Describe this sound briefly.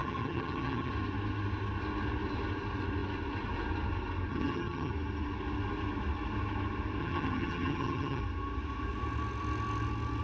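Quad ATV engine running steadily at cruising speed, with a steady high whine over a deep rumble.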